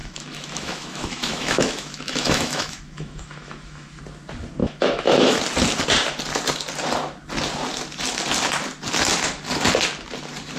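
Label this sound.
plastic bag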